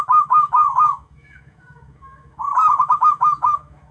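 Zebra dove (perkutut) cooing in two quick runs of clipped, staccato notes, about seven notes a second. The first run ends about a second in, and the second comes about two and a half seconds in.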